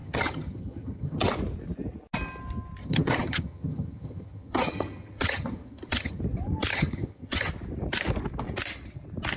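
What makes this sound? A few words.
pistol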